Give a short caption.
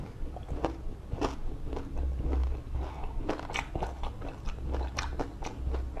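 Close-miked biting and chewing of tanghulu, candied fruit on a skewer: the hard sugar shell cracks in many sharp, closely spaced crunches all through, with chewing in between.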